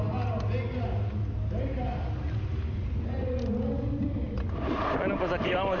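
Spectators' voices and chatter from a roadside crowd, over the low rumble of wind and motion on a bike-mounted camera. About four and a half seconds in, the wind noise gets louder as the bike picks up speed on open road.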